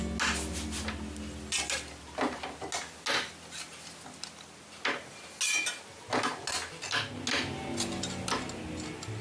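Sharp metallic clicks and clinks at irregular intervals, about a dozen, as a thin brass strip is punched and handled in a bench turret punch, with a steel wrench knocking against the metal.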